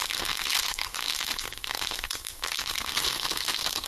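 Clear plastic packaging crinkling and crackling irregularly as hands squeeze and turn packaged edamame bean squeeze toys.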